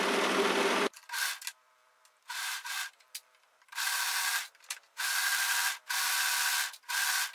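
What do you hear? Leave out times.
Brother overlocker (serger) stitching a seam in knit fabric.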